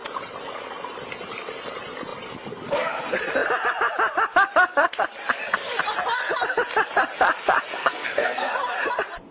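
Swimming-pool water sloshing, then a person laughing hard in rapid bursts for about six seconds. It gives way to a steady hum near the end.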